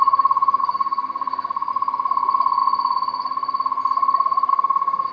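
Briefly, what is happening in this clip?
Small electric motor squealing steadily.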